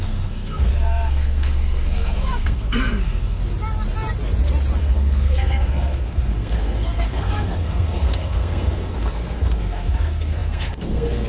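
Bus engine running with a low rumble heard from inside the passenger cabin. The rumble swells twice as the engine works harder, under the chatter of passengers.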